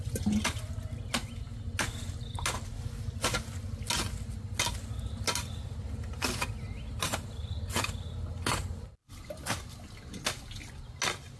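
A steady rhythm of sharp strikes, about three every two seconds, over a low hum that cuts off suddenly about nine seconds in.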